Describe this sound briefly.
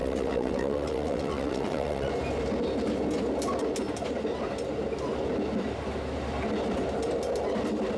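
WT3000 diesel railcar running along the line: a steady engine and running drone with clickety-clack and frequent short clicks and rattles from the wheels and fittings.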